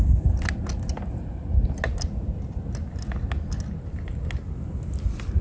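Light scattered clicks and taps from a steel camp cup on a cord being let down over rock toward the water, with one sharper knock a little over one and a half seconds in, over a low rumble.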